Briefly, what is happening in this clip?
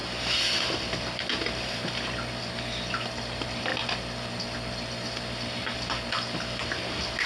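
Steady low room hum with a few short, scattered clicks and small taps.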